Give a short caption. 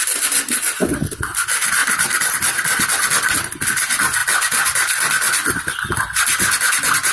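Sandpaper rubbed by hand on a small rusty steel part of a bike horn, a fast back-and-forth scratching with short pauses, removing the rust.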